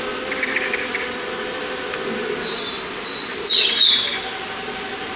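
A honeybee buzzing steadily in flight around dandelion flowers, the hum fading about halfway through. Birds sing, with a short trill about half a second in and a brief burst of high chirps and a falling whistle about three to four seconds in, the loudest sound heard.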